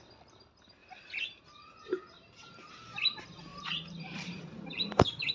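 Budgerigars chirping and twittering in short, scattered calls, with one sharp click a little over four and a half seconds in.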